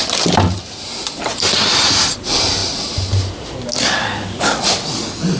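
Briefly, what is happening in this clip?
Workbench handling noises: scattered light clicks and knocks of metal engine parts against the crankcase and bench.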